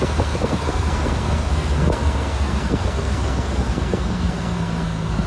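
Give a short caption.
A vehicle driving slowly on a narrow, rough road: a steady low engine drone under road noise, with many small knocks and rattles from the bumps.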